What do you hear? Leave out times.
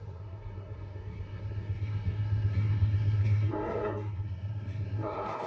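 Amtrak passenger train's horn sounding the grade-crossing signal as it approaches: long, long, short, long, the last blast falling in pitch as the locomotive passes. Diesel engine rumble builds underneath.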